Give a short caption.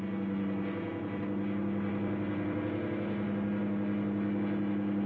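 Single-engine military trainer aircraft's engine droning in flight.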